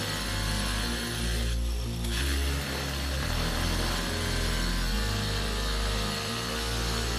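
Cordless angle grinder with a dry-cutting blade cutting a square outlet hole into porcelain tile, a steady high grinding noise. The cutting noise drops out for a moment about two seconds in, then carries on.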